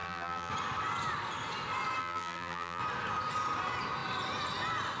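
Basketball dribbled on a hardwood court during youth game play, with several short sneaker squeaks and a background of spectators' voices in a large gym.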